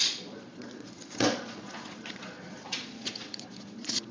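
Handling noise: a short scrape near the start, a single sharp knock about one and a half seconds in, then a few light clicks and taps.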